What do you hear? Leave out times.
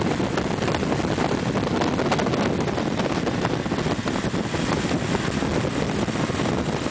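1994 Honda VFR750F motorcycle's V4 engine running steadily while riding, mixed with heavy wind buffeting on the onboard camera's microphone.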